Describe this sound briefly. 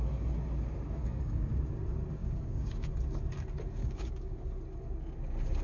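Low road and engine rumble inside a moving car's cabin, with scattered clicks and rattles.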